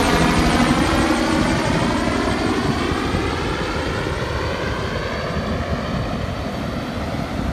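Helicopter flying over and away, its rotor beat and engine sound fading steadily, with a sweeping, phasing swirl as it recedes.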